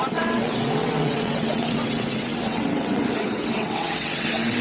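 Engines of several banger-race cars running and revving close by, their pitch rising and falling over a steady loud rushing noise.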